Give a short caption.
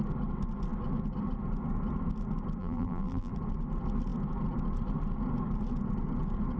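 Wind buffeting a handlebar-mounted action camera's microphone on a moving road bike, with road and tyre noise underneath: a loud, steady low rumble. A few faint clicks come through it.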